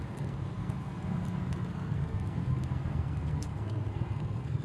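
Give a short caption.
Charcoal grill crackling with scattered sharp clicks as chicken pieces are turned with metal tongs on the wire rack. Under it runs a steady, louder low hum.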